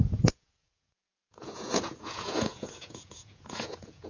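Handling noise on a phone as a plug-in microphone is unplugged: close rubbing ends in a sharp click about half a second in, then a second of dead silence while the audio input switches over, then fainter scraping and rustling of hands on the phone, heard through its built-in mic.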